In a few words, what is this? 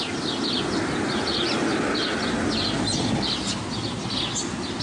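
bird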